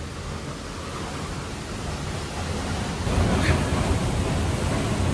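Steady rushing of a tall waterfall heard close up from behind the falling water, getting louder about three seconds in.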